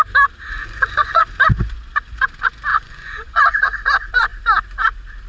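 A person laughing hard in rapid bursts of high-pitched cackles, in two long runs with a short break between them, and a dull thump about one and a half seconds in.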